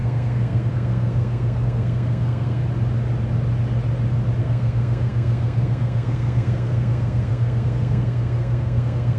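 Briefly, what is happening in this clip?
Loud, steady hum of a Northern traction elevator's cab ventilation fan, over the low rumble of the car travelling up the shaft, heard from inside the cab.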